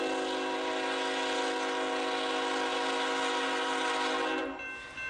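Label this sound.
train horn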